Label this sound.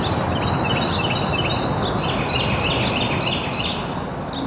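bird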